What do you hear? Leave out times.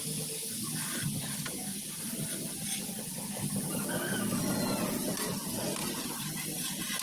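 Bananas frying in hot oil and caramelised sugar in a pan, sizzling steadily while a metal spatula scrapes and clicks against the pan as the pieces are turned and lifted out.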